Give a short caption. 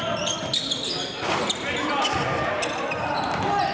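Basketball game sounds in a large echoing gym: a ball bouncing on the hardwood floor and players calling out to each other, with many short sharp knocks and squeaks from play on the court.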